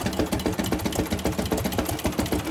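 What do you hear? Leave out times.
Engine of an antique Avery tractor running steadily, with a rapid, even beat of firing strokes.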